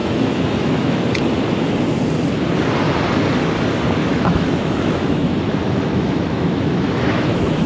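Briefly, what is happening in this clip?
Steady rushing noise of wind on the microphone and water, swelling a few times.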